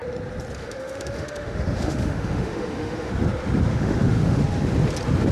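Wind rushing over the microphone, growing louder as the 72-volt Onyx RCR electric moped accelerates hard, with a faint steady whine from its motor over the first few seconds.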